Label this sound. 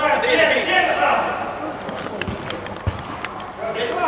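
football players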